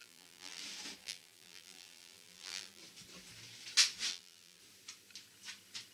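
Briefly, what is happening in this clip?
Dog panting and sniffing: short, irregular breathy puffs with a few light clicks in between.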